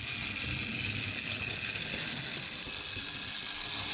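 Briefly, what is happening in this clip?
Märklin 3091 BR 18 H0 model steam locomotive running on the track, its motor and gears making a steady mechanical whir.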